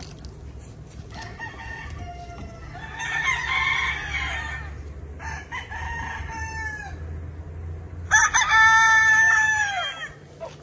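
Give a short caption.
Gamecock stags and roosters crowing, several overlapping at a distance from the pens.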